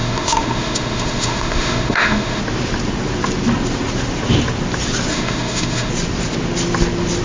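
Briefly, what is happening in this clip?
Hands pulling modelling dough from a plastic tub and kneading and rolling it between the palms.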